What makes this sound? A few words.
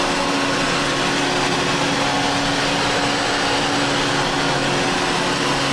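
vacuum cleaner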